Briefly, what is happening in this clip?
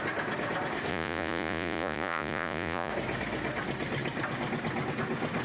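Portable concrete mixer with lift hopper running steadily.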